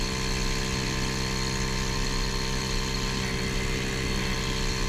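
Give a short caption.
Single-cylinder 125cc pit bike engine on a Honda ATC70 mini three-wheeler running steadily at cruising speed, its pitch held even with no revving or gear changes.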